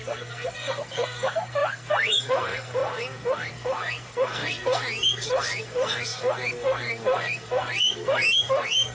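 Guinea pig wheeking over and over, short squeaks that each rise in pitch, about two or three a second, with a few louder calls that sweep much higher about one and a half seconds in and again near the end. It is calling to be petted.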